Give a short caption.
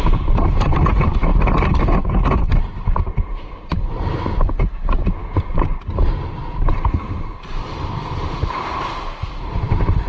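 Airsoft gunfire: scattered sharp shots and clicks.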